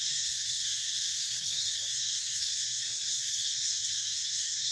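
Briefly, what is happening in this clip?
Steady, high-pitched insect chorus that keeps up without a break.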